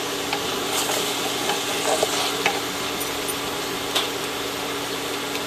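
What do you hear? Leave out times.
Wooden spatula stirring and scraping rice cakes and bok choy in a frying pan over a steady sizzle, with scattered clicks of the spatula against the pan.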